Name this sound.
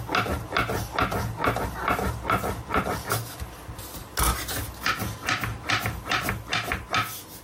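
rolling pin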